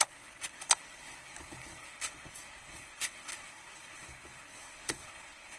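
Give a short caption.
Sparse clicks of a computer mouse and keyboard over faint room hiss: about eight sharp single clicks.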